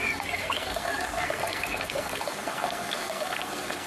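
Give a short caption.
Water poured from a plastic cup into a hang-on-back aquarium filter box, trickling and splashing onto the filter sponge, with short chirping tones among the splashes.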